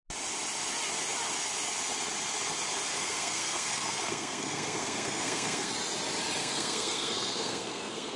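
Ground fountain firework (anar) spraying sparks with a loud, steady rushing hiss that starts abruptly and begins to die down near the end.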